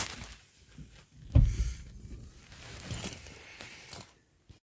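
Handling noise from a camera being moved about inside a car: rustles and light clicks, with one dull thump about one and a half seconds in. The sound cuts off suddenly near the end.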